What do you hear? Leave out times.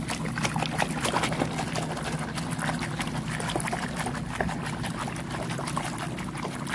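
Soapy water sloshing and splashing in a plastic basin as a hand swishes and rubs a small toy plane under the surface, irregular and continuous, over a low steady hum.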